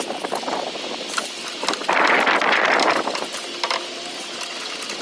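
Hand work on fasteners and a bracket under a van's steel floor: scattered metal clicks and taps, with a louder rough scraping rustle about two seconds in that lasts about a second.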